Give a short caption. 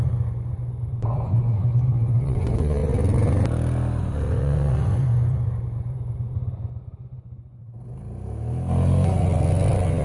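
ATV (quad) engine revving up and down repeatedly as the quad spins and drifts through snow.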